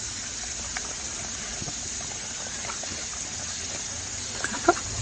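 Dog licking at a cherry tomato held in fingers: a few faint wet clicks of the tongue, the sharpest cluster near the end, over a steady high hum of insects.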